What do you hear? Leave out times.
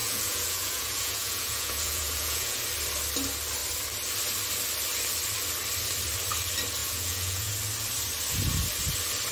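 Sliced onions, green chillies, mint and coriander sizzling in hot oil in a pressure cooker, stirred with a metal ladle. A steady frying hiss with an occasional light click of the ladle against the pot.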